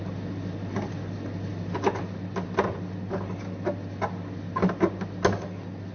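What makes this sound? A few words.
water pump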